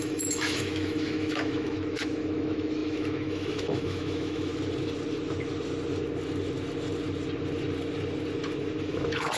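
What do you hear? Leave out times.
Electric trolling motor humming steadily.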